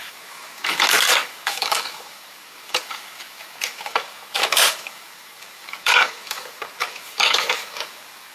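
Hard plastic toy buses being picked up and handled in a cardboard box: irregular clacks, rattles and knocks of plastic, with a few louder knocks, the loudest about a second in.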